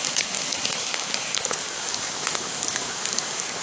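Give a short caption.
Wood fires of split logs and twigs crackling, with sharp, irregular pops, a few of them louder, over a faint hiss.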